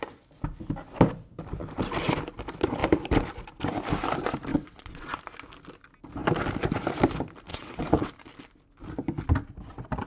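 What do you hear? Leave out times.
Crinkling and rustling of foil trading-card pack wrappers and cards being handled.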